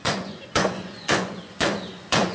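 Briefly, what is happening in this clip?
Steel hammer striking a joint in a wooden branch frame.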